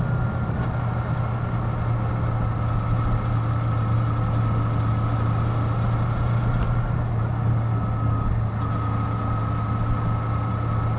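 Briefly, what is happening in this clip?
Kawasaki Ninja 250's parallel-twin engine running steadily on the move.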